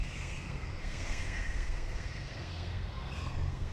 Soundscapes > Urban
250729 175213 PH Hundreds of flying foxes
Hundreds of flying foxes (probably ‘acerodon jubatus’) at Puerto Galera. (take 1) I made this recording at dusk, in Puerto Galera (Oriental Mindoro, Philippines) while hundreds (maybe thousands ?) flying foxes were screaming and ready to fly. In the background, one can hear the hum from the town, and some human voices. Recorded in July 2025 with a Zoom H5studio (built-in XY microphones). Fade in/out applied in Audacity.
bat, bats, field-recording, suburban